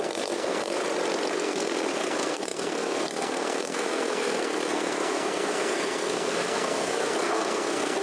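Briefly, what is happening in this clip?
Racing lawnmower's engine running steadily, heard onboard, its note rising and falling a little with the throttle, with scattered small clicks from the rough road.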